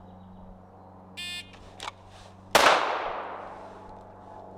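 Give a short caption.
A shot timer's buzzing start beep.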